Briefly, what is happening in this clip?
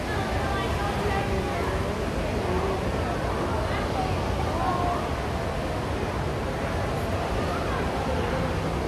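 Steady background noise of a large indoor space, with indistinct voices in the distance.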